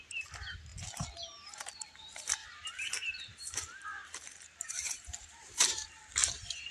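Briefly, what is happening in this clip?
Small birds chirping and calling over and over, with occasional crunching steps through dry cut wheat stalks.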